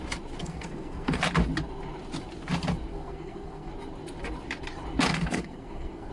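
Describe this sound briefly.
Scattered light clicks and taps at irregular intervals, like small objects being handled.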